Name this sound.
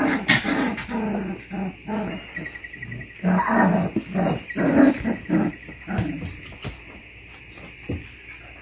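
puppy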